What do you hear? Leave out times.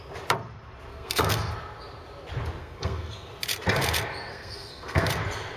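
Squash rally.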